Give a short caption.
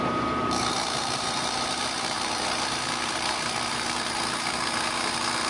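Milling machine end mill cutting a plastic block: a steady hiss of cutting over the spindle's whine.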